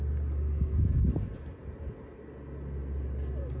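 Low steady background rumble, with a soft low knock about a second in.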